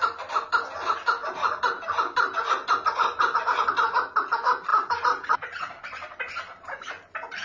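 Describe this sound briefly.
Chukar partridge calling.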